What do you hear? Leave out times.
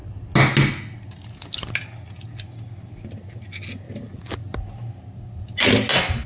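About a dozen sharp taps and clicks, spread unevenly: eggs being cracked and their shells pulled apart by hand over a stainless steel sink to separate the yolks.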